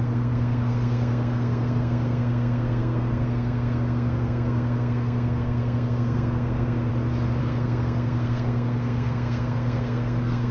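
Steady low electrical hum with an even background hiss, unchanging throughout.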